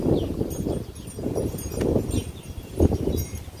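Wind buffeting the microphone: an uneven low rumble that swells and drops with the gusts.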